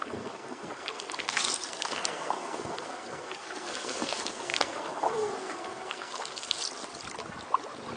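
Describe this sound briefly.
Oars of an inflatable boat dipping and pulling through shallow reedy water.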